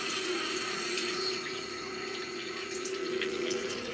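Rottler CNC cylinder hone running with its spindle turning: a steady, even whir with a faint hum.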